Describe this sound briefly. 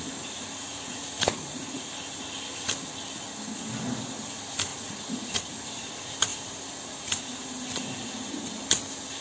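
A hoof knife paring the horn of a cow's claw.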